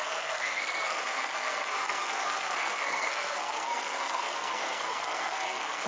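A large theatre audience applauding steadily, with scattered calls rising and falling above the clapping. Near the end the band comes in with a low, pulsing beat.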